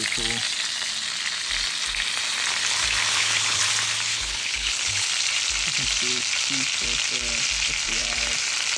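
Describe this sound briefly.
Fish frying.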